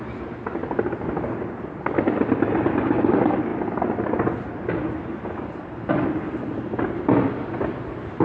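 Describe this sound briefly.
Fireworks exploding.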